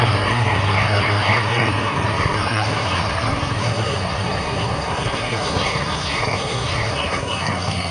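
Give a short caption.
A distant diesel train's low steady rumble, slowly fading as it moves away. Short high chirps sound in small groups over it.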